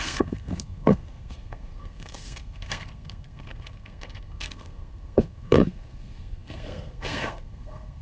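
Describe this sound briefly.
Power drill driving screws into pallet boards.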